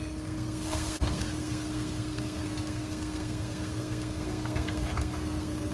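Wooden spatula stirring and scraping a thick onion masala in a nonstick frying pan on a gas stove, with a couple of light knocks about a second in. A steady low mechanical hum runs underneath and is the loudest thing heard.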